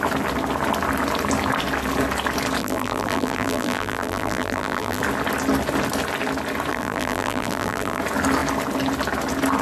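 Thick tomato gravy boiling in a pan, a continuous bubbling with many small pops and now and then a sharper pop, over a faint steady low hum.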